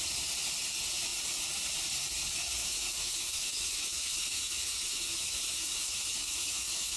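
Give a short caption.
Two battery-powered TOMY Plarail toy steam locomotives running on plastic track, their built-in clickers clicking rapidly as they move, heard as a steady dense hiss.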